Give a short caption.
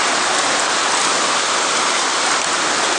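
River water flowing and splashing over a bedrock ledge, a steady rushing wash.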